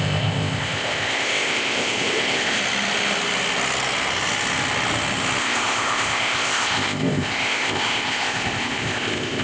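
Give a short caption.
John Deere 4320 compact tractor's 48-horsepower diesel engine running as the tractor is worked and driven.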